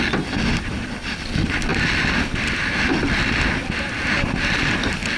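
Canoe paddles stroking through lake water beside an aluminium canoe, a swish of water with each stroke and scattered light knocks, over wind rumbling on the microphone. Heard through a waterproof camera case.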